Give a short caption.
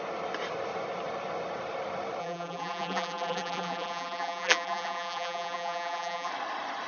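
Cardboard boxes and plastic wrapping being unpacked by hand: crinkling, rustling and sharp clicks and taps, irregular and sometimes loud.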